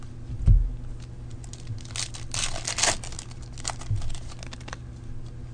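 Stiff glossy trading cards handled and slid against one another by hand, with light clicks and a cluster of crisp scraping rustles about two to three seconds in.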